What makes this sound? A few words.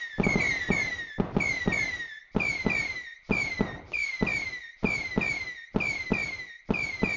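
fireworks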